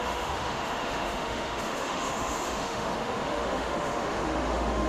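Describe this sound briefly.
A passenger train running past on the track, a steady rumble of wheels and cars with a thin, held squeal of the wheels on the rails.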